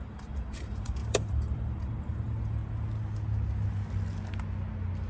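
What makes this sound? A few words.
cat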